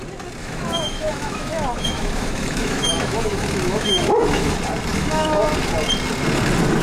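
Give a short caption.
Indistinct voices of people talking over steady outdoor background noise.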